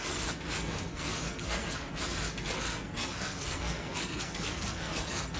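Mini trampoline (rebounder) creaking and thudding in a steady rhythm as someone keeps jumping on it.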